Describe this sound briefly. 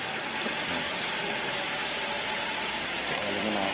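Toyota Avanza engine idling, with the oil filler cap opened to check that oil is splashing up through the cylinder head after an overhaul. A steady mechanical running noise.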